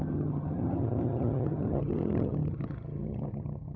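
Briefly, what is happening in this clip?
MiniRocket Hurricane 250cc four-stroke single-cylinder pit bike engine under way on a dirt track, the throttle opening and closing so the engine note rises and falls in repeated bursts.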